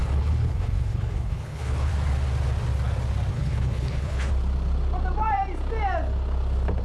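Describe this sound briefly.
Steady low engine rumble of a harbour launch.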